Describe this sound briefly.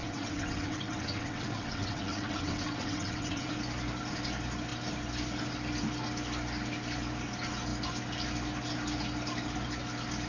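Aquarium water trickling and bubbling steadily over a low steady hum and a low regular pulse.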